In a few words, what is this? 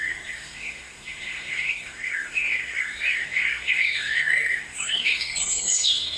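bird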